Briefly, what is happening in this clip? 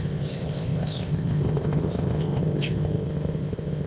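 Baby long-tailed macaque screaming over and over, a string of shrill, short cries that bend in pitch.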